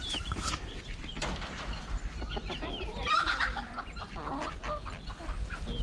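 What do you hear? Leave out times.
Chickens clucking.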